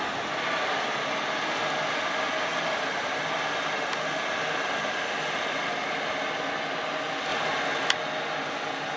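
Agrimaster Shark R480 reach-arm flail mower running steadily as it cuts long grass, the tractor engine running under it. One sharp click near the end.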